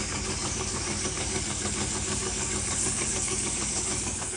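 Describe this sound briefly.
HighTex 728-30 heavy-duty long-arm walking-foot industrial sewing machine running at steady speed, stitching webbing onto heavy silt-curtain fabric, with a rapid even stitch rhythm over a steady hiss.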